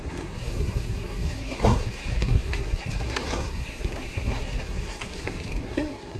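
Mountain bike rolling along a dirt trail: low tyre and wind rumble with knocks and rattles from bumps, the loudest about two seconds in. A high steady buzz starts about half a second in and stops near the end.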